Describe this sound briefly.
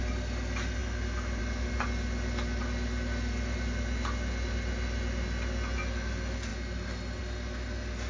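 Steady low electrical hum of shop equipment, with a few faint light ticks as a steel end mill is pushed by hand into milled holes in an aluminium plate.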